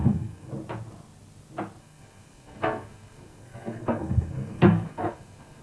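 A string of irregular knocks and thumps, about seven in all, the loudest about five seconds in, like things being set down and handled or a cupboard or door knocking, over a steady hiss of old videotape.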